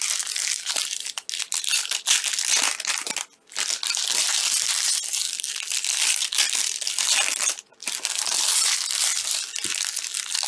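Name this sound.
card pack wrapper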